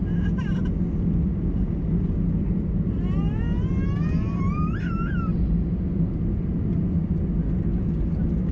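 Steady low drone inside the cabin of an Airbus A320 taxiing, its engines running at low power. About two and a half seconds in, a rising, wavering high-pitched tone sounds for about two seconds over the drone.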